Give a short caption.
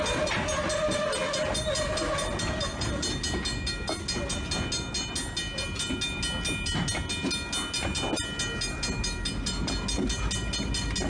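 A freight train rolls slowly past at close range, its wheels clicking and clanking now and then over the rail joints, with a crossing bell ringing steadily.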